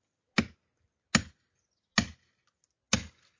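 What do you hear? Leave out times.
Firewood being chopped.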